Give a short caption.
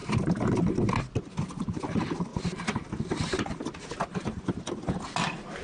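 Hand screwdriver taking out the screws of a plastic triple toggle-switch wall plate and the switches' mounting screws: scattered clicks, scrapes and taps of metal and plastic.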